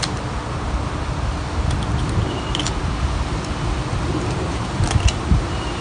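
A knife slitting a green iguana's belly skin on a foam cooler lid: scattered soft clicks and scrapes, with a few brief squeaks, over a low steady rumble.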